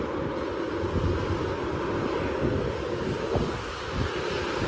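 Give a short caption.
Boeing 737's CFM56 turbofan engines running steadily as the airliner rolls along the runway, a continuous jet roar with no spool-up. Gusty wind rumbles on the microphone underneath.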